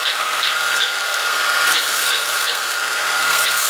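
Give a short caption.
Metal clicks and knocks of a T-handle chuck key tightening a lathe chuck.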